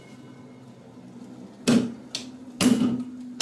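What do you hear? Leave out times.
Mills one-arm bandit reel mechanism set going with a clatter, its three reels spinning with a faint whirr.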